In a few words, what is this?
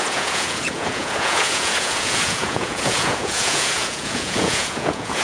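boat wake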